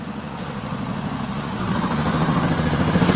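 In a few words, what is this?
car engine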